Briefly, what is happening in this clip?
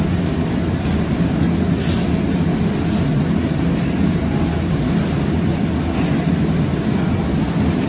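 Steady low background rumble, with faint sharp snaps or taps scattered irregularly, about eight in all, as a child moves through a taekwondo form on foam mats.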